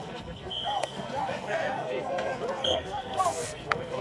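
Many voices talking over one another, a group's chatter with no single clear speaker, with a few sharp clicks near the end.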